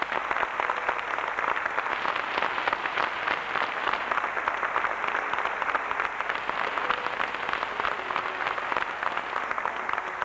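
Audience applause: many people clapping steadily and densely.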